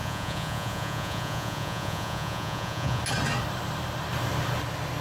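Demag mobile crane's diesel engine running steadily while it holds the suspended steam locomotive, with one sharp knock about three seconds in.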